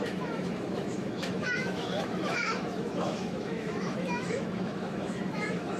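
Children's voices chattering and calling out in high-pitched shouts, the loudest about one and a half seconds in, over the steady low drone of the ferry's engine.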